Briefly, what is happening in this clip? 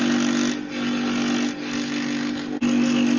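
Scattered sharp clicks and rustles from handling paper templates and wooden handle pieces.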